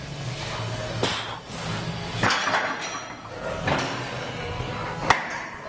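Iron weight plates knocking against the metal loading sleeve of a plate-loaded chest press machine as they are handled: four sharp metallic clanks about a second apart, the last the loudest, over steady room noise.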